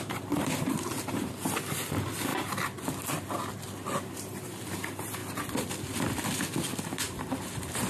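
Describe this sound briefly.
Packaging of a bazooka bubble gun toy being handled and opened: irregular clicks and knocks.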